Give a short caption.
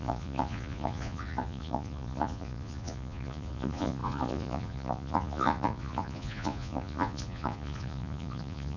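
Wet dripping and light splashing in rainwater, heard as clusters of quick small taps.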